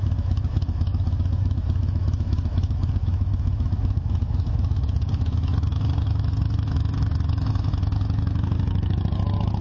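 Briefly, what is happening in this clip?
Motorcycle engine running under way, heard from a camera mounted on the bike itself.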